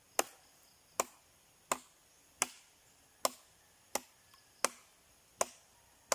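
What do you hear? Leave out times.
Machete (bolo) chopping into rotting logs on the ground.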